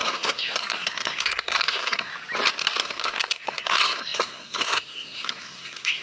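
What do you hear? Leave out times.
A knife cutting and scraping thin plastic bottle, with the plastic crackling as it is bent and handled. There is a dense, irregular run of crackles and clicks, with brief lulls now and then.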